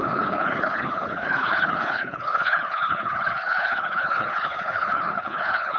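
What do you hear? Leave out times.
Breeding chorus of many Korean brown frogs (mountain frogs) calling together in a spring pond, a dense, unbroken mass of overlapping croaks. Males gather and call at the pond to mate after rain.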